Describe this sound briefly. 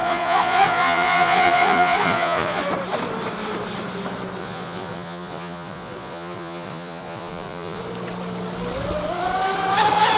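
Radio-controlled catamaran boat running on the water, its motor tone rising and falling in pitch and loudness as it makes passes.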